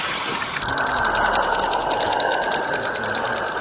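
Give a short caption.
Small garden-railway steam train running past on its track.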